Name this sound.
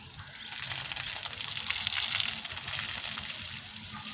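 background noise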